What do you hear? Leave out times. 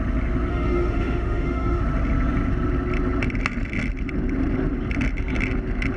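Electric scooter motor whining steadily while riding, its pitch shifting slightly with speed, over a heavy rumble of wind and tyres on asphalt. A few sharp knocks from bumps in the road.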